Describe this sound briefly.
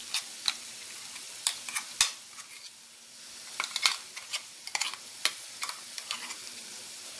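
Boiled Chinese potatoes frying in coconut oil in a pan, sizzling steadily. Over the sizzle come irregular sharp clicks and scrapes of a spoon against metal as a thick shallot-and-red-chilli paste is scraped out of a steel bowl into the pan.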